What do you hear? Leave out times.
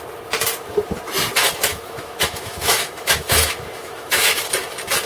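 Small plastic building bricks being handled and snapped together, giving irregular light clicks and rattles.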